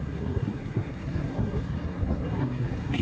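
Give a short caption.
Street traffic heard from a moving vehicle: a steady engine and road rumble.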